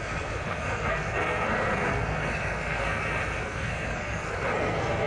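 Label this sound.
brazing torch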